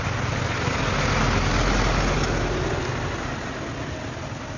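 A vehicle passing on the road: a broad rumble that swells to its loudest about two seconds in and then fades away.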